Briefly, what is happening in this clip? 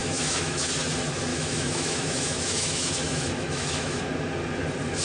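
A small pot of beans simmering on a gas stove over a steady mechanical hum.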